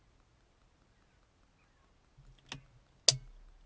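Caulking gun clicking twice, about half a second apart near the end, the second click louder and sharper, as it is worked on a tube of window-bonding glue.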